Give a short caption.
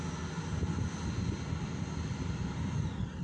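Maxxi Bimo Xtreme 2.0 L rice combine harvester running steadily: a constant engine drone with several high, steady whining tones above it.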